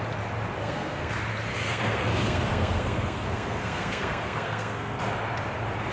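Ice hockey rink during play: a steady low hum under a rushing hiss of skates scraping on the ice, swelling about one and a half seconds in, with a few light clicks scattered through.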